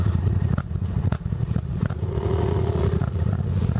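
Motorcycle engines idling close by with a steady low, pulsing throb. About two seconds in, a higher engine note briefly rises and falls, and a couple of sharp clicks come about a second in.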